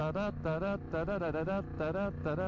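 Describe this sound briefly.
Motorcycle engine running steadily while riding.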